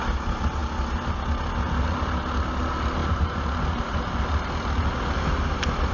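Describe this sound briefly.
Sodi RT8 rental kart's four-stroke engine running at racing speed, heard onboard; the engine note rises and falls through the corners, over a heavy low rumble of wind on the microphone.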